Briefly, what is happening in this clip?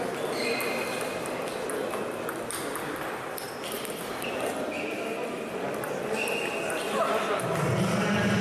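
Table tennis balls clicking off rackets and tables in quick, irregular rallies from several tables at once, over a steady murmur of voices echoing in a large sports hall.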